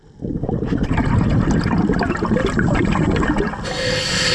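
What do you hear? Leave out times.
Underwater camera audio: a dense, low, muffled rushing of water.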